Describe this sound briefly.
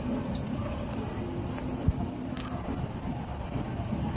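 Crickets chirping in a steady, fast trill throughout, with a few faint clicks and knocks beneath.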